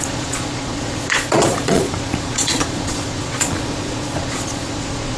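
Light clicks and knocks of small parts and tools being handled and set down on a workbench mat, the loudest a cluster of knocks about one and a half seconds in and a couple more clicks about a second later, over a faint steady hum.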